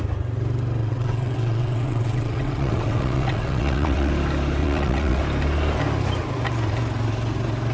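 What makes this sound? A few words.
motorcycle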